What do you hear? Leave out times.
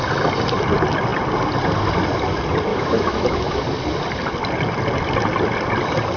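Underwater ambience at about 12 m depth, heard through a GoPro Hero 3+ Black's waterproof housing: a steady, muffled rushing with some gurgling.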